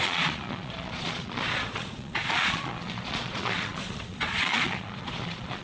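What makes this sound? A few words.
shovel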